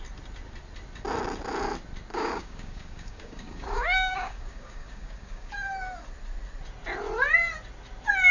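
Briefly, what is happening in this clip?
A cat meowing over and over.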